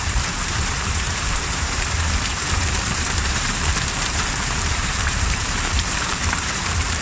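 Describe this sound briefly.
Heavy rain falling on the open sea surface: a steady, dense hiss of drops on water, with a low rumble underneath.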